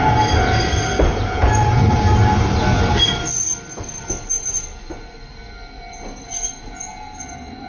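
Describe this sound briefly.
Alna Sharyo-built Hankai Tramway 1001-type low-floor tram arriving at a stop. Its wheels rumble and squeal with high whining tones as it comes over the curved pointwork.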